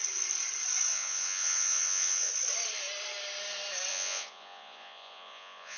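Electric motors of a toy radio-controlled excavator whining as the boom and arm work. The pitch glides up and down as the machine digs and lifts its loaded bucket, with a hiss over it that drops off sharply about four seconds in, then picks up again near the end.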